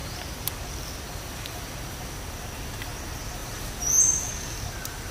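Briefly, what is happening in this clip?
Forest ambience: a steady high-pitched insect drone over a low background hiss.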